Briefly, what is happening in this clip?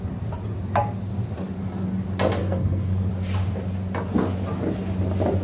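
Kitchen utensils and metal pans clattering and knocking several times over a steady low hum.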